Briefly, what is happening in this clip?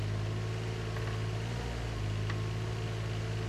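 Yanmar SV17 mini excavator's diesel engine running steadily under work.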